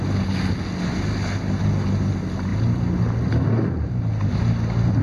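Jet ski engine running at a steady pitch while under way, with wind on the microphone and water rushing past the hull.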